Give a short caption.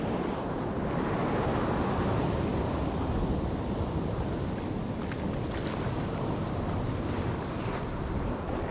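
Ocean surf surging and washing over shore rocks, a steady rushing noise, with wind buffeting the microphone.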